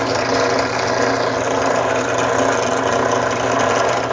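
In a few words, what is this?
drill press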